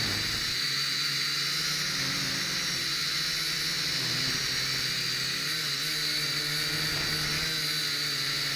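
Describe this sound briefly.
The Blade mQX quadcopter's four small electric motors and propellers whining steadily close up, the pitch wavering as the motors speed up and slow down to hold the tiny quad against the wind.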